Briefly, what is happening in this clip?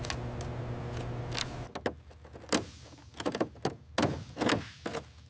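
Workshop handling sounds: scattered clicks, knocks and scrapes of metal parts and tools over a steady low hum.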